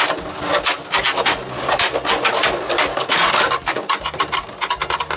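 Two Beyblade Burst spinning tops, Judgement Valkyrie and Judgement Joker, clashing and skittering around a clear plastic stadium: a rapid, irregular clatter of knocks as they hit each other and the stadium wall.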